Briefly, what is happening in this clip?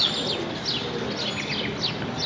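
Small birds chirping.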